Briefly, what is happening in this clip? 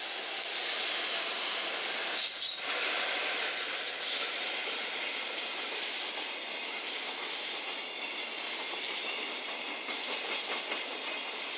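Electric-hauled container freight train passing close by.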